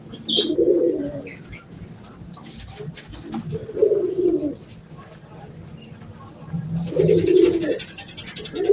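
Pigeons cooing: four low coos spaced a few seconds apart, with a brief rustling hiss about three quarters of the way through.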